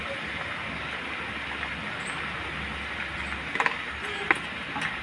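Steady hiss of pumpkin pieces cooking in an iron kadai on a lit gas stove, with a few sharp metal clicks about three and a half seconds in as the spoon is set down against the pan.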